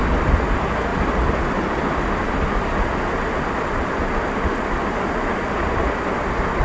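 A steady low rumble of background noise, strongest in the deep bass, with small swells in loudness and no distinct events.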